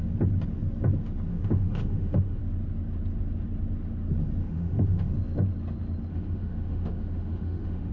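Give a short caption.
Steady low rumble of a car heard from inside the cabin.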